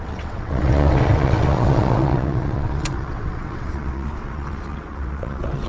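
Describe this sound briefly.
Road traffic crossing the bridge overhead.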